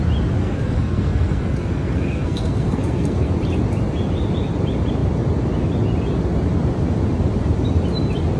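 Steady low outdoor rumble with faint, short bird chirps scattered through it, most of them in a cluster in the middle.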